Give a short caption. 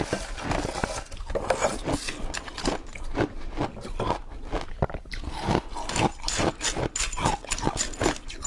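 Crunching and chewing of crushed ice slush with pomegranate seeds, with a metal spoon scraping through the ice in a glass bowl. A dense, continuous run of crisp crunches.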